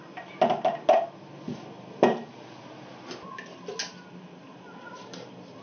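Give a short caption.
Plastic clicks and knocks as a hand blender's chopper attachment is fitted together.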